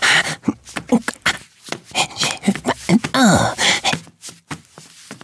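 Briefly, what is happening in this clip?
A boy's voice huffing and panting in quick, irregular breathy bursts.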